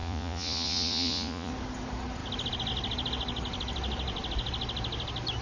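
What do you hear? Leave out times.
Flycatchers calling.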